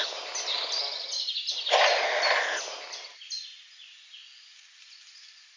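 European nightjar chick hissing with its beak wide open: a long hiss that stops about one and a half seconds in, then a second from about two to three and a half seconds in, the gape-and-hiss threat display of a disturbed chick. Songbirds chirp in short, falling whistled notes throughout.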